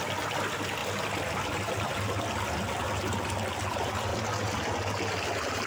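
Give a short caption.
Water trickling and splashing steadily, with a faint low hum underneath.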